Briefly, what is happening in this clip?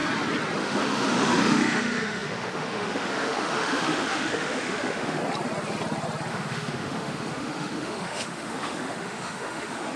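A road vehicle running steadily, with indistinct voices mixed in.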